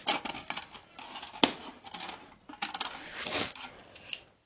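Blade piercing and cutting through the foil seal of a jar: scratchy crinkling and scraping with a few sharp clicks, the sharpest about one and a half seconds in.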